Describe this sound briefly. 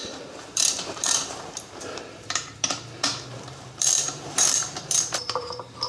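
Hand ratchet clicking in short, irregular runs while the two E10 external-Torx bolts of a thermostat housing are backed out of an aluminum cylinder head, with sharp metal clinks of tool and parts between runs.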